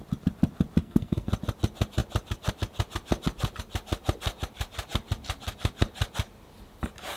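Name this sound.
flour sieve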